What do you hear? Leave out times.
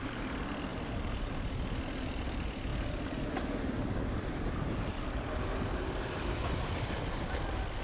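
Wind rushing over the microphone while riding a bicycle, over a steady background of city traffic with passing motor vehicles.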